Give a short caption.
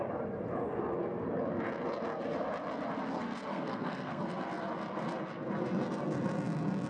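Eurofighter Typhoon fighter jet flying overhead.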